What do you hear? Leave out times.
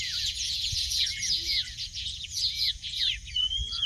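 Baya weaver colony chattering: a dense, continuous chorus of chirps and twitters.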